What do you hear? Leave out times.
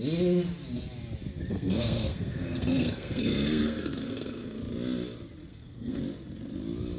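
Kawasaki dirt bike engine being ridden hard, revving up again and again with its pitch climbing on each throttle and dropping back between.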